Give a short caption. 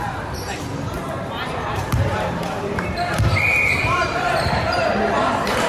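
A volleyball being hit and bouncing on a hardwood gym floor: four sharp thuds, echoing in a large hall, over a steady babble of players' voices.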